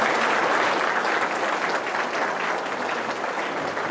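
Audience applauding, many hands clapping together and easing off slightly near the end.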